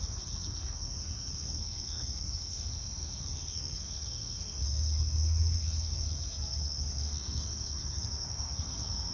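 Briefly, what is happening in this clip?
A steady, high-pitched insect chorus.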